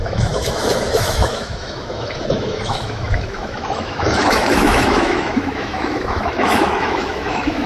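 Small lake waves lapping and splashing against shoreline rocks, swelling in several surges.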